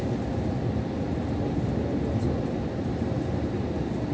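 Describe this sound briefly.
Passenger train running along the track, heard from inside the carriage: a steady rumble of the wheels and carriage.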